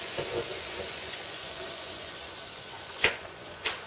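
A large steel cooking pot being lifted off a camping stove, over a faint steady hiss. Two sharp metallic knocks about half a second apart near the end as the pot is handled and set down.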